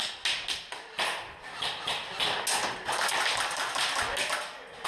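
Airsoft guns firing in close quarters: a run of sharp, irregular cracks and taps, about two or three a second, some of them BBs smacking into plywood walls.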